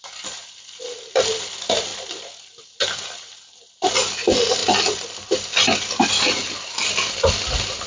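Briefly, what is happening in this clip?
Beef steak slices sizzling on a hot electric grill plate, with wooden chopsticks clicking and scraping on the plate as the pieces are moved and turned.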